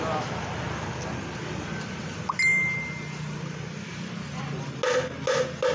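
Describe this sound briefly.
Knife strikes while butchering a yellowfin tuna.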